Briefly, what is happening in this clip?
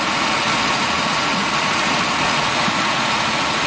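Large farm tractors' diesel engines running steadily, heard across several clips cut together, so the engine note changes abruptly at each cut.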